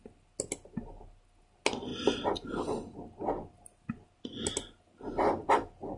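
Computer mouse clicking, several sharp clicks at the start and a few more scattered through, with low, indistinct mumbling from the person at the computer in the middle.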